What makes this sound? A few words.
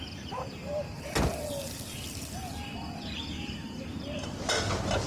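car door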